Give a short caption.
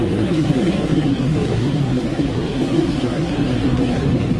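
Rain on the car and tyres hissing on a wet road, heard from inside a moving car as a steady, loud rush.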